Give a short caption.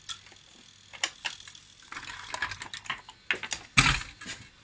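Scattered light clicks and knocks of a plastic Siku model tipper trailer being gripped and lifted off a hard worktop by hand.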